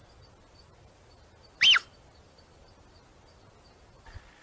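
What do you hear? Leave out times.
A cougar screaming.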